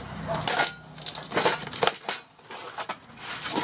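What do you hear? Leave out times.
Sheet-metal furnace parts being handled.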